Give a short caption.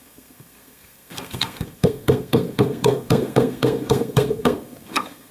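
A narrow wood chisel paring and scraping out a small slotted screw hole in a wooden table rail.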